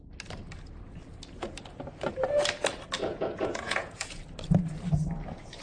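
A run of small irregular clicks, knocks and rustles from handling a USB charging cable and plugging it in to power.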